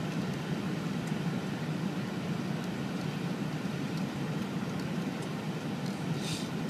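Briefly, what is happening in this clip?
Steady low cabin rumble inside a Boeing 717-200 on approach, from airflow and its two rear-mounted Rolls-Royce BR715 turbofans.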